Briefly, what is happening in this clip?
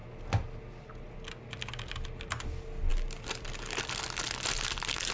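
A stack of 2020 Panini Donruss baseball cards handled and flicked through by hand.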